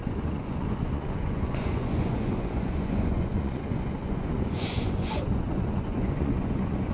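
Motorcycle riding at road speed: steady engine, road and wind noise on the bike-mounted camera's microphone, with a couple of short hissing bursts about four and a half seconds in.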